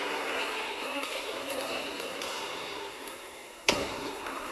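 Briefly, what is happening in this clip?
Table tennis ball clicking off bats and the table during play, over a steady hall hubbub. A single sharp knock.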